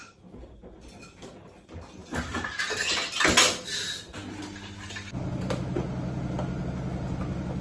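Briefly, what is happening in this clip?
Kitchen clatter of dishes and plastic containers being handled, with a few sharp clicks.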